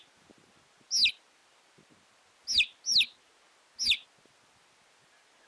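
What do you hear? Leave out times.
Small birds chirping rapidly and without pause over a soft background hiss.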